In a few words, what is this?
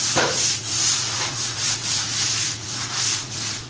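scrub brush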